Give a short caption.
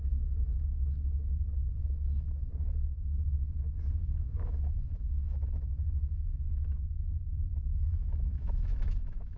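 Steady low rumble inside a moving Strawberry gondola cabin as it rides the cable up the slope.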